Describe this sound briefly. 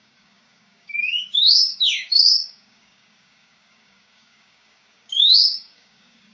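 Oriental magpie-robin giving short, loud, rising whistled calls.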